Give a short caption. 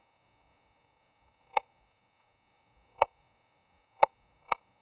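Six short, sharp clicks, unevenly spaced, with near silence between them.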